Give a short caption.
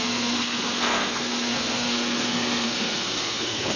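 Automatic plywood double-size edge-trimming saw machine running: a steady whirr of its saw motors.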